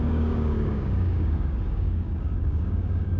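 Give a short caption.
ATV engine running under way.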